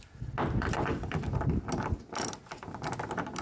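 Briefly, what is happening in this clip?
Socket ratchet wrench clicking in rapid runs as its pawl works back and forth, tightening the nut onto a coach bolt through a timber door brace.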